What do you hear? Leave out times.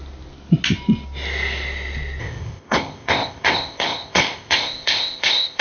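Rubbing strokes worked over forged steel by hand.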